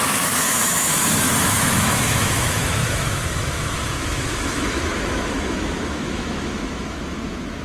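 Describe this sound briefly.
Airbus A321-232's IAE V2500 turbofans at takeoff power, with a steady whine growing louder as the jet rolls down the runway toward and past the listener.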